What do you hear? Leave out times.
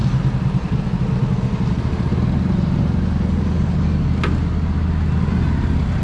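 Steady low rumble of motor vehicle noise.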